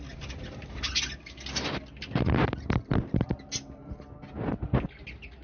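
A flock of budgerigars chattering in scratchy bursts, with a few loud, sudden thumps about halfway through and another near the end.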